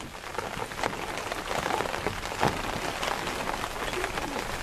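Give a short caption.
Steady rain falling on a surface, with a few sharper single drop ticks standing out.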